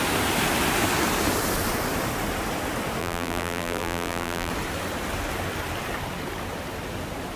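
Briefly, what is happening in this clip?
Rushing water of a rocky forest stream, a steady wash of rapids over boulders.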